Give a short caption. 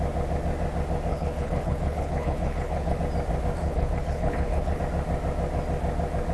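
An engine idling steadily: a low, even hum with a regular pulse.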